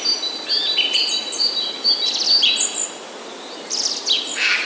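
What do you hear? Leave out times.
Several birds calling and chirping.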